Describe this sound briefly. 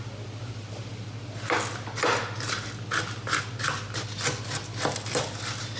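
A metal utensil taps and scrapes against a frying pan while vegetables are stirred.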